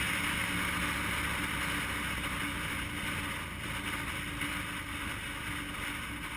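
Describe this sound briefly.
KTM motorcycle's engine running under way, with a steady rush of wind noise over the microphone.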